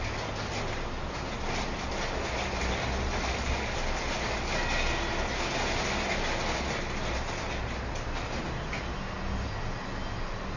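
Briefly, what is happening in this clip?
Steady rushing noise of a rain shower with wind, and a low, uneven rumble from the wind on the microphone.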